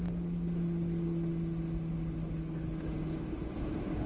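Boeing 737 jet engines at taxi power, heard inside the cabin as a steady low rumble with a hum that drops out about three and a half seconds in.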